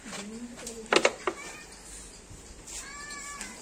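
A cat meowing, with a short pitched meow about three seconds in and shorter vocal sounds earlier.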